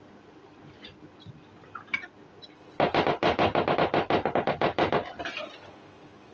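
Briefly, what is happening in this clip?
Miniature clay toy pots being tapped rapidly by hand.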